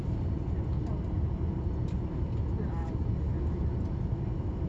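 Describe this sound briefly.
Steady low rumble in the cabin of a Boeing 737-800 on the ground, an even engine and air-system noise with no change in pitch or level.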